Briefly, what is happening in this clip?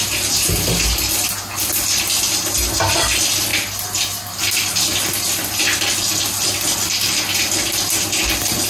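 Kitchen tap running into a sink, a steady splashing hiss, with a few knocks now and then.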